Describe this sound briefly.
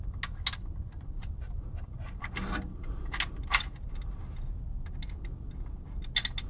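Ratchet wrench clicking in several runs of rapid ticks as it tightens the bolts holding a timing pointer to an LS engine's front timing cover, with scattered metal clinks of the tool and bolts before the first run.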